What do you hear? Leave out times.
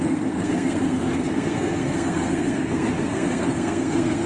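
Maxxi Bimo 102 crawler rice combine harvester running, a loud, steady engine and machinery drone that holds the same pitch throughout.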